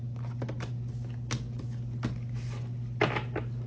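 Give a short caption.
Oracle cards being gathered up and handled on a wooden desktop: a string of short sharp taps and card rattles, about six of them.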